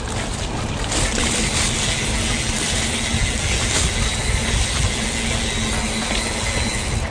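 Mountain bike rolling along a dirt trail: wind buffeting the camera microphone with a low rumble, tyres running over the dirt, and a louder swishing hiss of tall grass brushing the bike from about one and a half seconds in until near the end, with a few sharp clicks.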